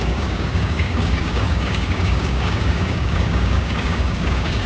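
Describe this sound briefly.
Hail and heavy rain pelting a tiled roof: a steady, dense hiss of rain with many sharp ticks of hailstones striking the tiles.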